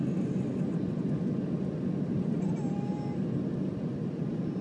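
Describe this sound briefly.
Steady cabin drone of an Embraer ERJ-135 regional jet in flight, the rumble of its two rear-mounted turbofans and the airflow over the fuselage heard from inside the passenger cabin.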